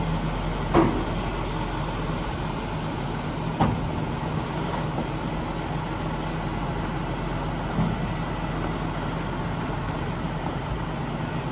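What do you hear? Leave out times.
Detroit DD15 six-cylinder diesel of a Freightliner SD122 dump truck running steadily while the raised dump body is brought down.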